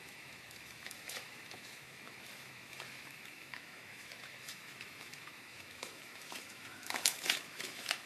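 Sticky homemade glue slime being kneaded, stretched and squeezed by hand: faint scattered clicks at first, then a run of sharp crackly pops near the end as the slime is squeezed.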